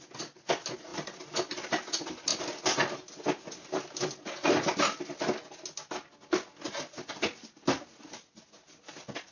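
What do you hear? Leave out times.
Plastic rear casing of a CRT television being handled and fitted back over its chassis, with many scattered knocks, clicks and scraping.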